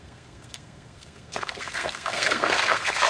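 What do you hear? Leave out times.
Footsteps wading through shallow muddy water.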